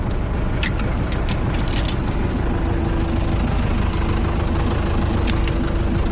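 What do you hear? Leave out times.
Diesel farm tractor engine running steadily at close range.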